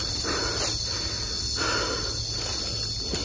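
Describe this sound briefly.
Steady, high-pitched drone of a forest insect chorus, with footsteps crunching irregularly on dry leaf litter and rock along a trail.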